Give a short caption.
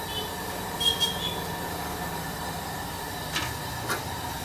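Hot oil sizzling steadily in a wide wok as a batch of bonda fritters deep-fries, with a few sharp pops and clicks.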